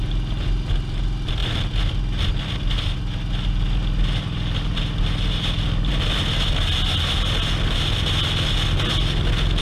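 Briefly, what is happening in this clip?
Touring motorcycle engine running steadily while riding at road speed, with wind rushing past the rider's fairing.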